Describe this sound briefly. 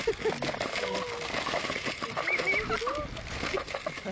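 Domestic ducks feeding together from a plastic bowl of grain: a fast, busy clatter of bills dabbling in the feed, mixed with quacks and squeaky calls.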